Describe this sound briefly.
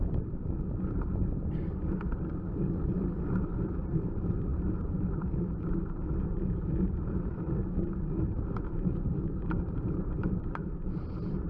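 Steady low wind and road noise from a road bicycle climbing slowly, picked up by a bike-mounted camera's microphone, with a few faint clicks.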